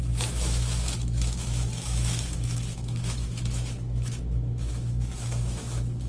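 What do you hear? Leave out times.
Plastic bags crinkling and rustling in irregular bursts as plastic-wrapped clothes are handled and unpacked, over a steady low hum.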